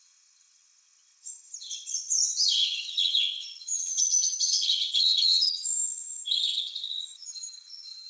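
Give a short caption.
Garden songbirds singing: bursts of quick trills and whistled phrases with pauses between, and a thin high note repeated in quick series.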